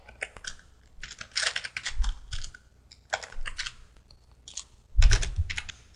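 Computer keyboard being typed on, in several short bursts of keystrokes with brief pauses between them.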